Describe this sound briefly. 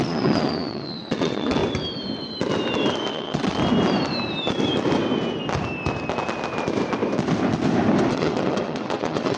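Fireworks display.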